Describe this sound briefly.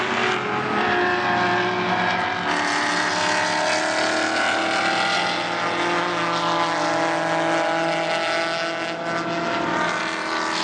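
Race car engines at speed as several cars run past on the circuit, the pitch of their engine notes slowly rising and falling.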